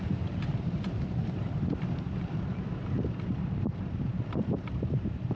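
Wind rushing over the microphone of a camera riding on a moving bicycle, with a steady low rumble and scattered light clicks and knocks that come more often near the end.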